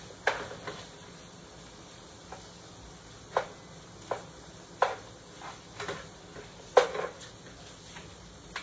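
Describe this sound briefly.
Spatula clinking and scraping in a frying pan at irregular intervals as onion and garlic are stirred, over a faint steady sizzle of frying.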